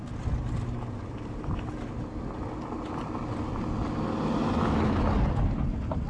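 A small van driving past on a gravel track, its engine and tyre noise rising to a peak about four and a half seconds in and fading away. Under it, the steady rolling rumble of the bicycle on the gravel.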